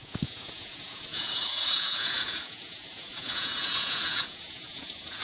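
Hot cooking oil sizzling, swelling into a louder hiss about one and a half seconds in and again about three and a half seconds in, with a couple of small clicks near the start.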